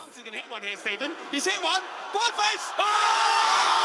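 Football match commentary from a broadcast playing at low level, a commentator's voice in short phrases; about three seconds in, a steady stadium crowd noise swells up beneath it.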